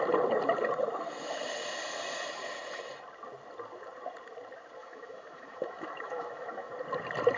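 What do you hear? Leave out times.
Scuba breathing through a regulator underwater.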